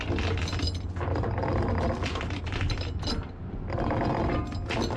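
Anchor chain clattering link by link over the bow roller as the anchor is hauled up, with a steady low hum underneath.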